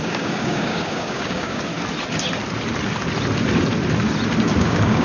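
Steady hiss of rain, with a low thunder rumble building over the last couple of seconds after a nearby lightning strike.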